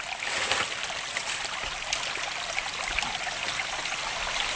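Steady rush of running water from a stream, with scattered faint ticks and crackles over it.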